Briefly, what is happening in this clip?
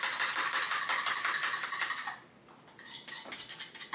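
A fork beating an egg in a small bowl.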